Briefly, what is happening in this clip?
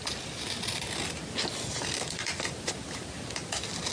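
Scissors cutting paper: faint, crisp snips in short runs along a marked line.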